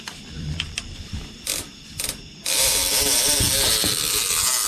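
Fishing reel being worked. A few light clicks come first, then from about two and a half seconds in a steady mechanical whir whose pitch wavers up and down.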